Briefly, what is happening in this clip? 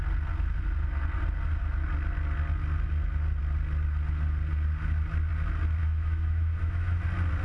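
Single-engine light aircraft's piston engine and propeller running steadily at low taxi power. It is heard from close up under the wing, as a loud, unbroken low drone.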